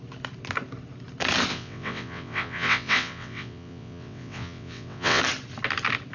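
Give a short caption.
A deck of tarot cards being shuffled by hand: scattered card flicks and taps.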